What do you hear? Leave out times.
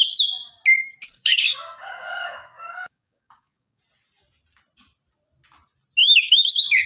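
Chestnut-capped thrush singing loudly in two bursts.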